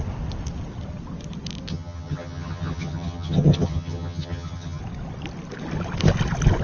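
Choppy sea waves washing and splashing close by, with wind rumbling on the microphone; two louder surges, about three and a half seconds in and again near the end.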